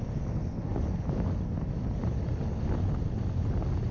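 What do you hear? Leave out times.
Car driving, with a steady low rumble of road and wind noise buffeting the camera microphone.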